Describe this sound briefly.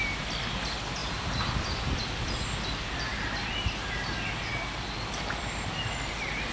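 Outdoor ambience of small birds chirping and calling over a steady low rumble.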